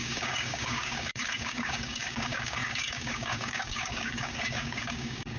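Clams in their shells being stirred with a spatula in a granite-coated pot: shells clicking and clattering against each other and the pan while the oil and sauce sizzle.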